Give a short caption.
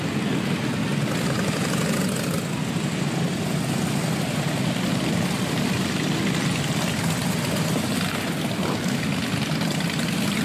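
A column of cruiser and touring motorcycles riding slowly past one after another, many engines running together in a steady, low drone.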